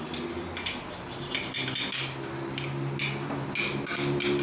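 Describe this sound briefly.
Metal palette knives clicking and scraping against each other and the palette as acrylic paint is picked up and mixed, in scattered clusters of sharp clinks. A low, steady droning hum runs underneath.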